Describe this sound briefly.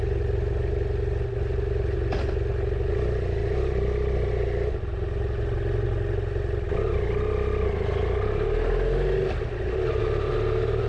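BMW F800GS parallel-twin engine running under way, its note rising and falling with the throttle, over a heavy rumble of wind on the microphone.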